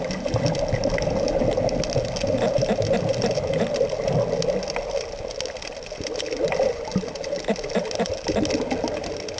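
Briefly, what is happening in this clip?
Underwater sound picked up by a snorkeler's submerged camera: a continuous water rush full of small scattered clicks and crackles, swelling and fading.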